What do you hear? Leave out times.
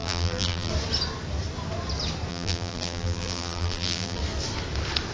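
Small birds chirping here and there over a steady low rumble, with faint distant voices and a few sharp clicks.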